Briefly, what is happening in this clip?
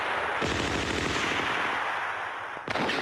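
Sustained machine-gun fire, rapid and dense.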